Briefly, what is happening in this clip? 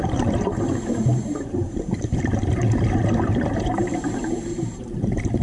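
Scuba diver's regulator breathing underwater: a short hiss of inhaled air.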